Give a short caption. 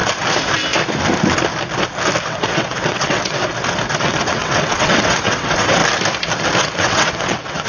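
Stamped steel parts clinking and clattering continuously, a dense stream of small metallic clicks, as a magnetic incline conveyor belt draws them up out of a steel hopper.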